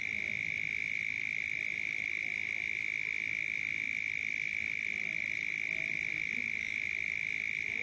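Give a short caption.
Night chorus of frogs: a continuous high-pitched trill holds steady throughout.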